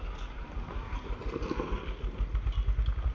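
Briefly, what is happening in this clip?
Wind buffeting the camera microphone: a low, uneven rumble that rises and falls, with faint scuffs over it.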